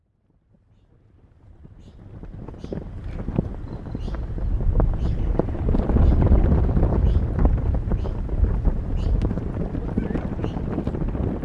Flags Near Wharf, Goolwa, South Australia - Flags Near Wharf
While at Middleton for a few days, Kerry & I stopped in at Goolwa. Since it was a bit too windy for recording anything quiet, I decided to try recording the blowing flags outside the Goolwa Information Centre.
Between vehicles driving into the car park, just to the right of the flags, and over the nearby Hindmarsh Island bridge, I managed to get some usable sound.
Recorded using a pair of Audio Technica 3032's on a Schneider disk directly into a Sound Devices 702 recorder.
Recorded at 10:30am on Monday 22 December 2008